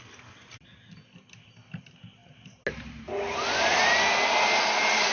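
A few light clicks, then a sharp click as a handheld electric blower is switched on about three seconds in; its motor spins up with a rising whine and runs with a loud rush of air, blowing toner dust out of a laser printer toner cartridge.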